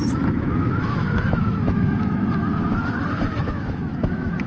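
Traxxas TRX-4 RC crawler's electric motor and geared drivetrain whining, the pitch rising and falling with the throttle as it drives through snow, over a steady low rumble and a few sharp clicks.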